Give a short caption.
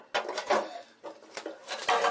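Scattered metallic clinks and clatter of hand tools and engine parts as the Onan twin-cylinder engine is worked loose from the welder's frame.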